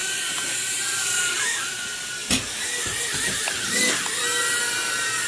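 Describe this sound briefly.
Tiny toy quadcopter's electric motors and propellers whining at a high pitch that wavers up and down as it flies.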